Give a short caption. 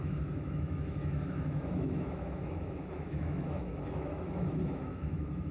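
Steady running rumble of a passenger train heard from inside the carriage as it rolls along the rails.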